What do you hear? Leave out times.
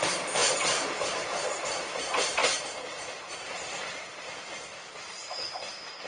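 Freight train's container flatcars rolling past, their wheels clattering over the rail joints.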